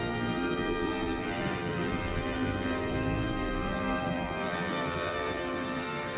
Organ concert Marienkirche - 5/7 Organ concert Marienkirche
05 Samuel de Lange - unkown title
Berlin, Germany, September 2011